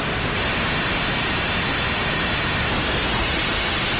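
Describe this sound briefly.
Harsh noise wall recording: a dense, unchanging wall of static noise at constant loudness, with faint high tones drifting in and out beneath it.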